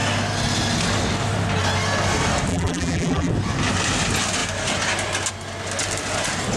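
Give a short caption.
Excavator's diesel engine running steadily under load while it moves and sets down a pickup truck.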